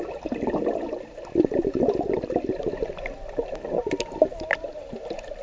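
Muffled gurgling and bubbling of pool water heard underwater, with a swimmer exhaling air bubbles through her nose.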